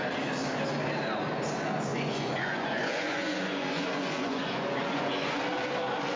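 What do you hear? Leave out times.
A field of NASCAR race trucks' V8 engines running at speed on a dirt oval in a dense, continuous wash of engine noise.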